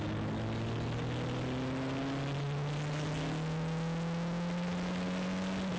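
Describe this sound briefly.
Single-seater racing car's engine heard onboard, its pitch climbing as the car accelerates.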